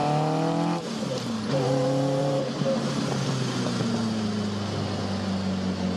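Caterham R300 sports car's engine heard from inside the car on the move: the revs climb, drop sharply about half a second in, rise briefly again, then fall slowly as the car runs off speed.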